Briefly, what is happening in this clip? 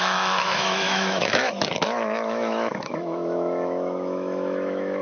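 Rally car engine at full throttle, its pitch climbing.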